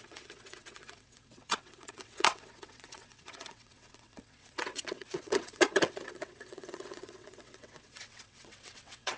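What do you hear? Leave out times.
Sped-up clicking and metallic clinking of a ratchet wrench and hand tools while a wiper transmission and motor assembly is bolted back into a car's cowl.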